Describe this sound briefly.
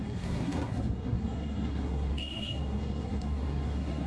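Ashok Leyland Dost pickup's common-rail diesel engine running steadily with road noise, heard from inside the cab while driving.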